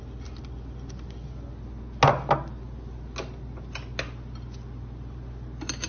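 A few short knocks and clinks of a utensil on the frying pan and dishes over a steady low hum; the loudest knock comes about two seconds in.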